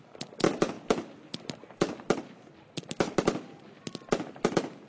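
Evolution Fireworks 'Coconut Groove' 36-shot consumer fireworks cake firing in rapid succession: an irregular string of sharp bangs, about four a second, each with a short echo.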